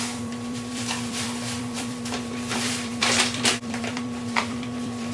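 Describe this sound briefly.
Scattered rustles and crackles of perlite and potting mix being poured from plastic bags into a plastic planter trough, over a steady hum.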